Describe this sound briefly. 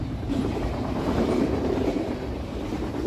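Double-stack intermodal freight train passing at high speed: a steady rumble of well cars with the wheels clacking over rail joints.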